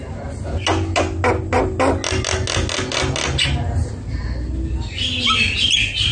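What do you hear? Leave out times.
Javan myna (jalak kebo) singing in full voice.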